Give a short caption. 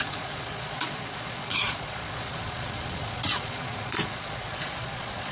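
A spatula knocking and scraping against a pan while stirring stir-fried noodles, about half a dozen irregular clacks and short scrapes. A faint steady sizzle of the frying food runs underneath.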